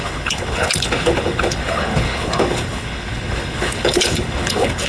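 A few sharp metallic clicks with faint rattling between them from the opened rear differential of a 1997 Ford Ranger as its ring gear is turned by hand.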